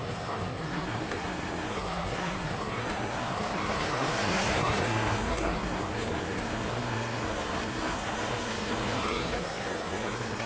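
Street traffic noise, with a swell of noise that rises and fades about four and a half seconds in, like a vehicle passing close by.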